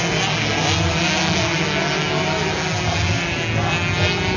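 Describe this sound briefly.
Several 116cc racing motorcycles revving hard on the track, their high engine notes overlapping and rising and falling as the bikes approach and pass.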